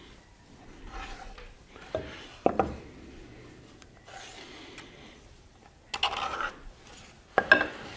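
Pencil drawing lines on plywood along the edge of a wooden strip: a few separate scratching strokes, with a couple of light knocks about one and a half to two and a half seconds in.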